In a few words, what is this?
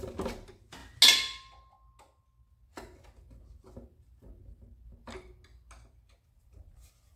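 hammer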